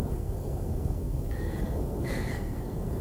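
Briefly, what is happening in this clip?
Loud, steady low rumbling drone.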